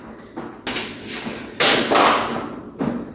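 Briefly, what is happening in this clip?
Swisstrax interlocking polypropylene garage floor tiles being snapped together and set down on concrete.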